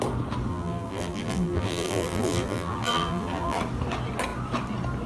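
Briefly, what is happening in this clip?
Light clicks and clinks of metal chopsticks and a spoon against dishes and a soup pot during a meal, scattered through.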